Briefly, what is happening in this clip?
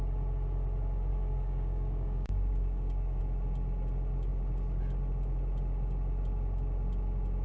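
Steady low engine and road drone heard from inside a car's cabin.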